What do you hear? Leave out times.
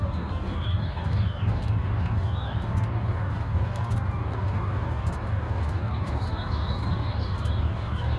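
Idling hot rod engines in a waiting line, giving a steady low, lumpy rumble.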